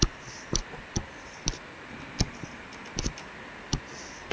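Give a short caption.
A pen stylus tapping and sliding on a drawing tablet as lines are drawn.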